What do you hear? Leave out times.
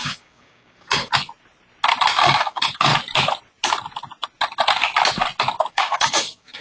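Typing on a computer keyboard in runs of rapid keystrokes, with short breaks between them.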